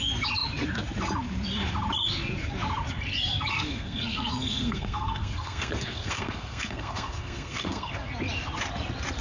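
Green bananas being trimmed and cut from the bunch against a boti's curved iron blade, with sharp snaps and clicks that come thick and fast in the second half. Birds call repeatedly in the background during the first half.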